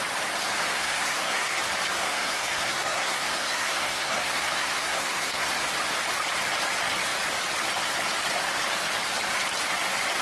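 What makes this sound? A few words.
rain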